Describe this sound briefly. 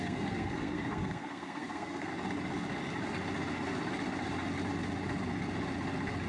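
Kubota DC-70 combine harvester running steadily under load, its diesel engine and machinery making a continuous drone with a low hum.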